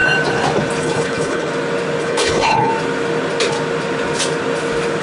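Light kitchen clatter: a few clinks and knocks of kitchenware, some ringing briefly, at the start and again about two to three seconds in, over a steady electrical hum.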